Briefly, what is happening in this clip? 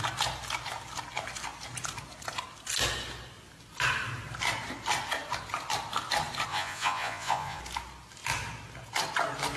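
Giant panda chewing a banana: irregular wet smacks and clicks, some louder single snaps, over a faint steady low hum.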